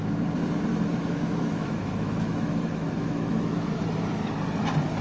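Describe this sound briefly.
JCB backhoe loader's diesel engine running steadily at an even pitch, with a couple of short knocks as the machine works its front bucket over rocky ground.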